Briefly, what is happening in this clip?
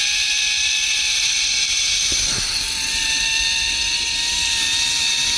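Zip-line trolley pulleys running along the steel cable.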